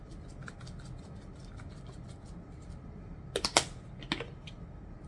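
Grated parmesan shaken from a plastic shaker: a run of light ticks, then a few sharp plastic clicks about three seconds in as the shaker's flip-top cap is worked open.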